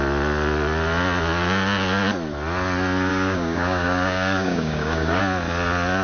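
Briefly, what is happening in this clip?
Dirt bike engine revving up and down again and again as it is ridden hard.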